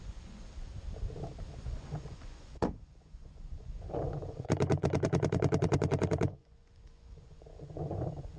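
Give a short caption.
Paintball marker firing.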